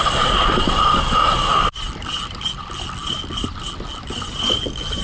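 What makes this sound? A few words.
fishing reel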